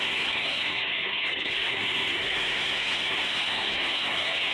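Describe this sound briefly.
Steam locomotive Tornado, a Peppercorn A1 Pacific, letting off steam.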